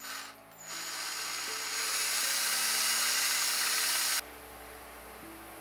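Cordless drill boring into a room-divider fitting to widen a hole for a replacement part: a brief blip, then about three seconds of steady drilling that gets louder partway through and stops abruptly.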